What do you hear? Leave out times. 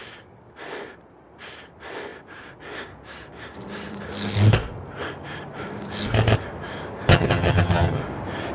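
A man gasping and panting hard for breath after running.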